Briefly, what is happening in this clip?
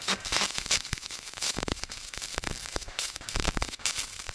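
Stick (shielded metal arc) welding on steel rebar.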